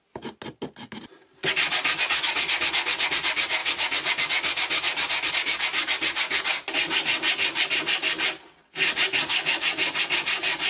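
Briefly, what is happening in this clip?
A flat metal file rasping across the wooden saw handle in quick back-and-forth strokes, in runs broken by short pauses.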